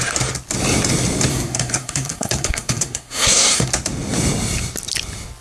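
A computer mouse clicking rapidly, many quick uneven clicks one after another, as a column of checkboxes is ticked.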